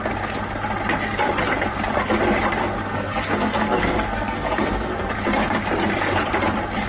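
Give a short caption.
Ice being ground in an ice-grinding machine: a continuous dense rattle of many fast strokes over a steady low hum.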